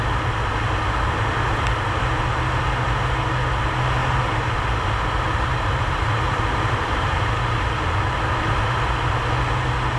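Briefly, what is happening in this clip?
Air Tractor 502XP crop duster's turboprop engine and propeller running steadily in low level flight, heard inside the cockpit as a loud, unbroken deep rumble under a higher hum.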